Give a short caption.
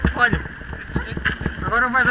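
Mountain bike rolling along a paved lane: steady road noise and rattling of the bike.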